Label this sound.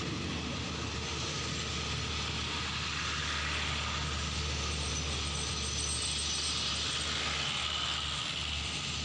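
passenger train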